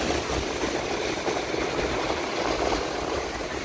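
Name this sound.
ocean waves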